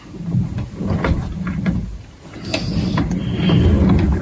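Brierley drill grinder's workhead being moved by hand with the grinding wheel stopped: a few light metal clicks and a low sliding rumble as the freed head swings and shifts.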